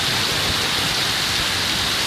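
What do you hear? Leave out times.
Hailstorm: hail and heavy rain pelting down steadily onto paving, plants and parked cars, a dense, even hiss that does not let up.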